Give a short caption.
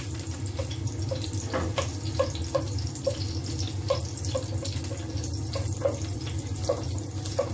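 Chopped garlic sizzling in hot cooking oil in a pot, over a steady low hum.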